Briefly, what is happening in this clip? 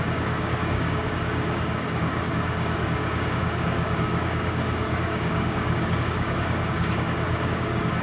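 Steady mechanical whirring and hum from a running home-movie film projector, constant throughout.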